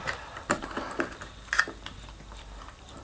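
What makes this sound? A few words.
plastic case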